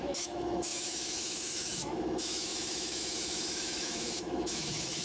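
Compressed-air spray gun hissing as it sprays enamel paint, in several long bursts separated by short pauses. A steady hum runs underneath throughout.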